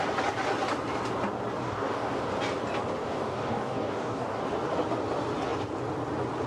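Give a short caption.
Steady sizzling and hissing from two hot aluminium sauté pans as white wine and fish stock are poured over softened shallots, with a low steady rumble underneath.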